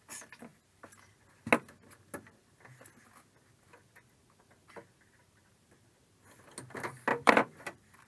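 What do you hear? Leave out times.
Sporadic knocks, taps and rustling from handling PEX tubing and fittings against wooden wall framing, with a few louder knocks spread through.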